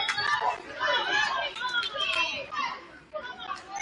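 Players and spectators in a gymnasium, many voices calling and chattering at once. The tail of a referee's whistle, a steady high tone, fades out in the first moment, with play stopped.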